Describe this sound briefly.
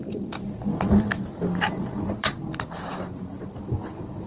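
Plastic LEGO bricks clicking and tapping as they are picked up and pressed onto a baseplate: irregular sharp clicks, several louder snaps among them.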